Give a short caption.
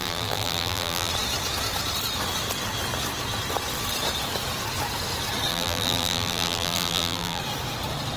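Traxxas TRX-4 Sport RC crawler driving over wood-chip mulch: its electric motor and drivetrain running steadily, with a few sharp clicks from the tyres on the chips.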